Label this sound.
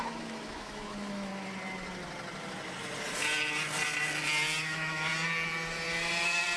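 kart engine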